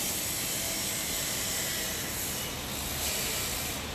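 Abrasive chop saw cutting through a metal bar, its spinning cut-off disc grinding steadily with a strong high-pitched rasp.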